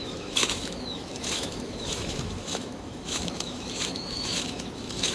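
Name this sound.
footsteps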